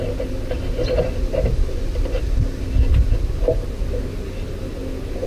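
Light wooden knocks and taps as biscuit-jointed oak segments are pushed together on a wooden workbench, over a steady low hum.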